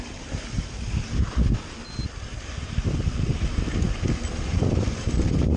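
Mountain bike rolling fast down a rocky dirt trail: wind buffeting the microphone, with the tyres rumbling and the bike rattling over rough ground, growing louder near the end.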